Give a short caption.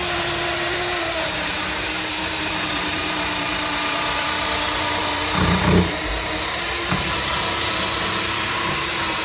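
Cordless drill spinning a foam buffing pad with polishing compound against a plastic headlight lens, running steadily at speed.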